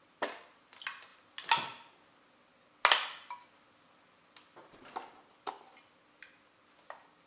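Sneakers stepping onto and pressing down on small model train houses: a run of sharp clicks and knocks, the loudest about three seconds in, then smaller ticks as the weight settles on the houses.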